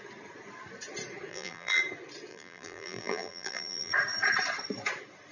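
A few scattered light clicks and taps from a cup and utensils handled around a stainless steel mixing bowl of gram flour and yogurt, with one sharper tap about two seconds in.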